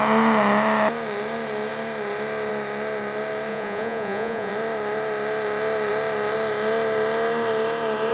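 Turbocharged hot rod diesel 4x4 pulling truck running at full throttle under load as it pulls the sled. The engine's pitch wavers slightly over a thin, high turbo whistle, and the sound drops suddenly in loudness about a second in.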